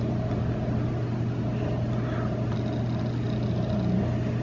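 Steady low hum and whir of a running kitchen appliance, unchanging throughout.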